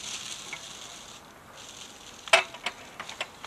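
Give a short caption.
Camping gear being handled and set up: scattered clicks, taps and knocks of hard parts.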